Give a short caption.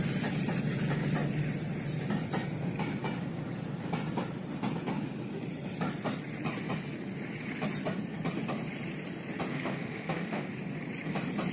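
Freight train passing close by.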